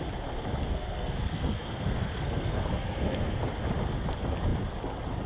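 Wind buffeting the microphone of a camera on a moving bicycle: a steady, deep rush of noise without breaks.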